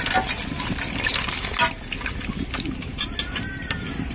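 Light clicks and knocks of kitchen utensils against a low background hiss, the sharpest clink nearly two seconds in.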